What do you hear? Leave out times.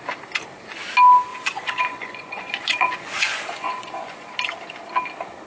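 Tableware clinking and tapping: chopsticks and a wooden spoon knocking against a ceramic bowl and a stainless steel bowl while food is served and eaten. Scattered short taps throughout, a few of them clinks that ring briefly.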